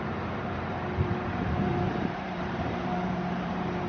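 Steady urban outdoor background noise: a continuous droning machine hum over a traffic-like wash.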